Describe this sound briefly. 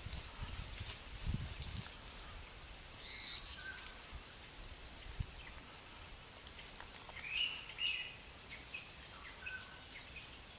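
Forest insects keep up a steady, high-pitched drone, with short bird chirps scattered through it.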